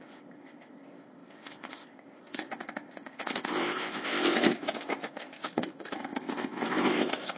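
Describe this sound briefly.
Steel clock mainspring being worked off the great wheel arbor's hook with a screwdriver.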